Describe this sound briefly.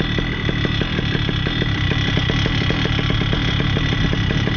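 Paramotor engine and propeller idling with a fast, even pulsing.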